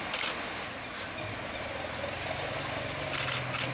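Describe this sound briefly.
A few short clicks and bursts of noise.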